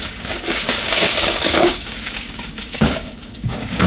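Plastic wrapping crinkling and rustling as a rubber mat is unwrapped by hand, with a louder burst of handling noise near the end.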